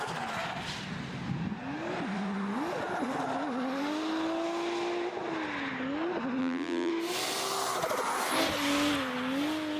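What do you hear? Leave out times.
Drift car's engine revving hard, its pitch rising and falling again and again as the car slides, over continuous tyre squeal and skidding.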